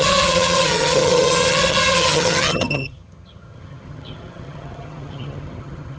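FPV quadcopter drone's motors and propellers whining loudly, pitch wavering with the throttle, then cutting off abruptly about two and a half seconds in as the drone comes down on the road, leaving only a faint background.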